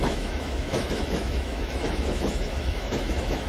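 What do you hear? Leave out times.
A large-scale model diesel passenger train runs on track with a steady rumble and rattle of wheels and motors.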